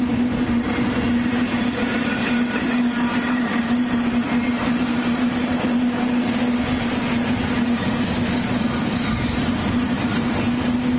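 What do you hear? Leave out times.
Double-stack intermodal freight train's loaded well cars rolling past: a loud, steady rumble and rattle of steel wheels on the rail, with a constant hum running underneath.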